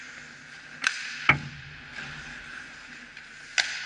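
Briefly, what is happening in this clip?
Ice hockey play: skate blades scraping and carving on the ice, with sharp clacks of sticks and puck.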